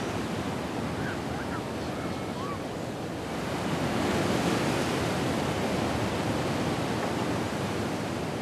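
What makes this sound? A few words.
ocean waves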